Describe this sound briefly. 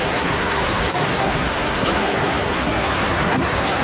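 Steady rain falling, with scattered sharp taps of individual drops.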